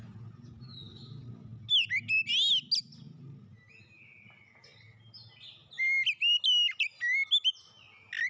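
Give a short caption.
Oriental magpie-robin singing.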